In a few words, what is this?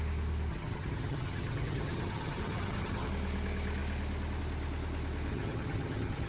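engine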